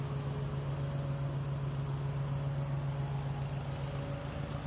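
An engine running at a steady speed: a constant low drone with fainter steady higher tones above it.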